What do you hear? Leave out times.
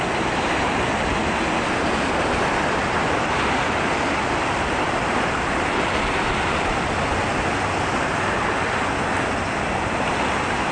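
Steady rush of water washing and wind, with no distinct engine note.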